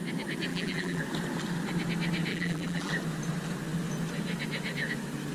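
An animal calls four times, each call about a second of rapid rattling pulses ending in a short note, repeated every couple of seconds over a steady low background rumble.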